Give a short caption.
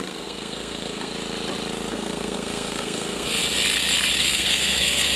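Steady hum of running machinery, with several steady tones.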